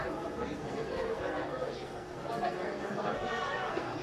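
Chatter of several people talking at once among the riders seated on a roller coaster train waiting in the station. No single voice stands out.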